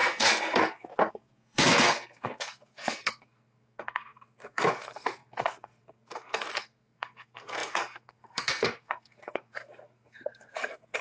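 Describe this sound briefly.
Plastic shrink-wrap on a hockey card hobby box crackling and tearing in irregular bursts as it is stripped off, with light knocks of the box being handled. A faint steady hum runs underneath.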